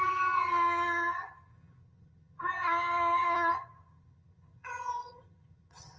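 Domestic cat meowing three times: two long, drawn-out meows, then a short, higher one.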